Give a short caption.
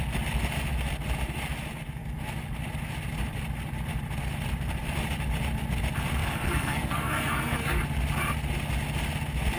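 Motorcycle engine running steadily at cruising speed, heard from on the bike, under a constant rush of wind noise.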